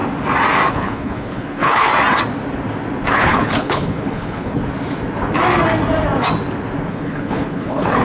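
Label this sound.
knife cutting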